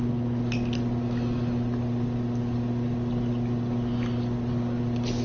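Scattered faint snaps and wet squishing of boiled crab legs and shellfish being cracked and picked apart by hand, over a steady low electrical hum.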